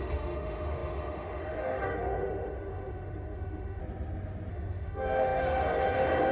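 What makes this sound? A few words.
train horn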